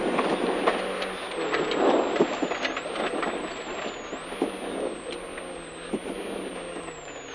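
Rally car at speed, heard from inside the cabin: a steady engine note over road and tyre noise with scattered knocks, and a thin high whine that wavers in pitch.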